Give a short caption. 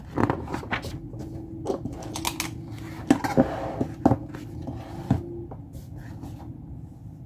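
Sheets of a printed paper handout being handled and turned over.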